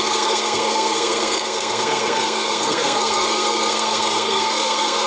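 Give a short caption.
Hot-air popcorn popper running: a steady motor-and-fan whir with a constant hum.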